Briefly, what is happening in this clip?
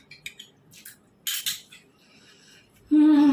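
Metal spoon clicking and scraping against a small bowl several times while eating.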